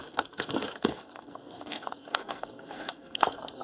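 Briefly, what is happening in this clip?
Clear plastic snack-kit packs crinkling and clicking as they are handled and lifted from a cardboard box.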